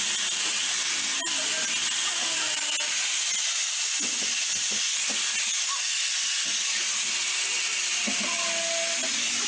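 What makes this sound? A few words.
power tool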